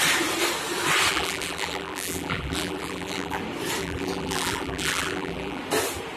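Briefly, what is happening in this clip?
A broad putty blade scraping wall putty across a wall in quick sweeping strokes.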